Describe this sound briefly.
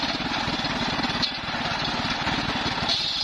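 Bench-mounted circular saw ripping a teak log lengthwise: steady machine running and blade cutting.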